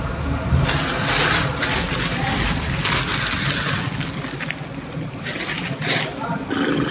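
Thin plastic produce bag crinkling and rustling in a few spells as it is handled and pulled open.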